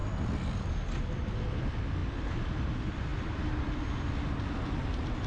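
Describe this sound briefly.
Road riding sound from a bicycle-mounted camera: a steady low rumble of wind on the microphone with car traffic on a city road.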